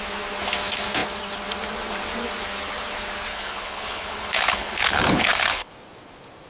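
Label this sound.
camera shutter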